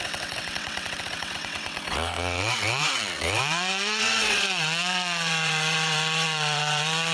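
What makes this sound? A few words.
chainsaw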